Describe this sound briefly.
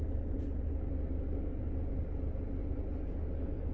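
Steady engine and road drone of a double-decker bus on the move, heard from inside the upper deck.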